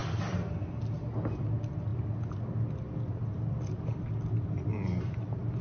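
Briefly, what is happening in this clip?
A man eating a kebab, biting and chewing.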